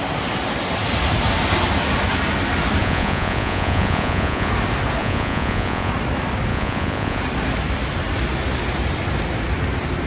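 Steady city street noise: an even rumble and hiss of passing traffic, heaviest in the bass.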